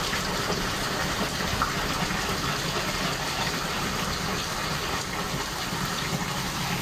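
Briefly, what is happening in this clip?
Rain falling steadily during a thunderstorm.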